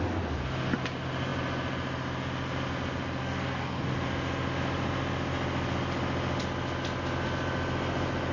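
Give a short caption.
A machine runs steadily with an engine-like drone.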